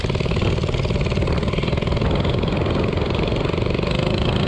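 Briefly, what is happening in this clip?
Small single-cylinder minibike engine running steadily while the bike is ridden.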